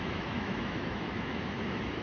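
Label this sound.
rushing water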